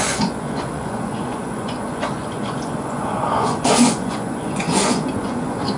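A man eating close to the microphone: chewing, with short noisy mouth and chopstick-and-bowl sounds as he brings food from a bowl held at his lips, the loudest about three and a half seconds in.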